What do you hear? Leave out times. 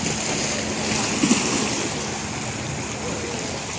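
Wind on the microphone and small waves on a lake shore.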